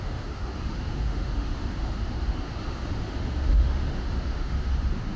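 Fountain jets splashing into a pool, a steady hiss of falling water over a low rumble of city traffic, with a brief low thump about four seconds in.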